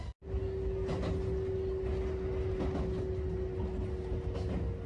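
Kintetsu electric local train running on the line, heard from inside the car: a low rumble from the wheels and track under a steady motor whine, with a few faint rail-joint clacks. A brief dropout comes about half a second in.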